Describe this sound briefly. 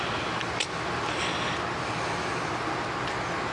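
Steady hum and hiss of a running air compressor.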